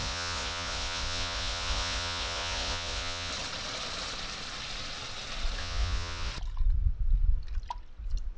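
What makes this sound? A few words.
simmering curry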